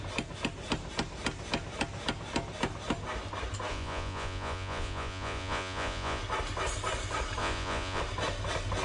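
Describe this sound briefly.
Power hammer pounding a red-hot blank of thick car spring steel in a rapid, even run of blows, drawing it out into a cleaver, over a steady low hum.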